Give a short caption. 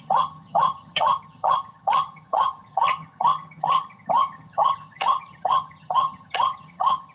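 White-breasted waterhen calling.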